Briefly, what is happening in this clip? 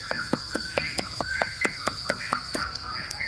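Cleaver chopping garlic and chilies on a wooden stump block in rapid, steady knocks. Behind it are a steady high-pitched insect drone and birds calling over and over.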